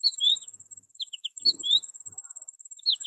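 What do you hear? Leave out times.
American goldfinch calling.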